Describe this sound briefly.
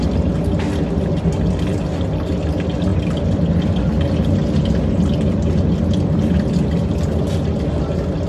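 Portable mini glass furnace running with a steady rushing noise while it is lit, with a few brief clicks now and then.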